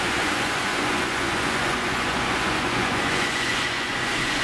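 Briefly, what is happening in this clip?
Steady loud machinery noise of a hot-rolling angle-steel section mill: the roller table and mill stands running.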